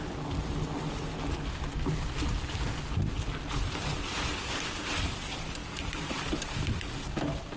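Trek Farley 5 fat bike rolling along a dirt trail: steady tyre rumble and rustle, with scattered sharp clicks and a few louder knocks from the bike over the ground.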